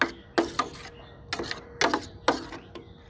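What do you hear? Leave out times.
Steel spoon clinking and scraping against a stainless steel bowl while fish pieces are stirred through a thick masala marinade.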